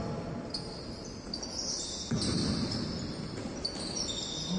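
Basketball sneakers squeaking on a hard indoor court during play, with one ball bounce thudding about two seconds in, in the echo of a large gym.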